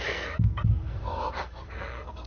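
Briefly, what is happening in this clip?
Heavy panting breaths with gasps, over a steady low rumble.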